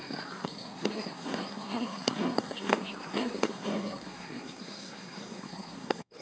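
Steady high-pitched trilling of crickets or other insects, with scattered clicks and rustles of someone walking through dry brush and a few short bird chirps. The sound drops out briefly near the end.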